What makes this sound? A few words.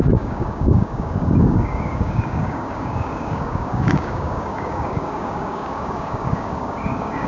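wind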